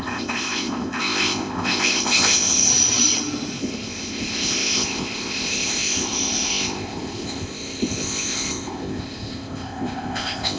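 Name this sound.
train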